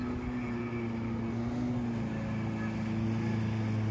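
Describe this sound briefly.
Jet ski engine running steadily at speed, growing louder as it approaches and passes close by.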